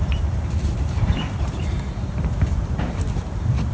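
Low steady rumble with a few faint clicks and knocks from a spanner straining on a seized bolt.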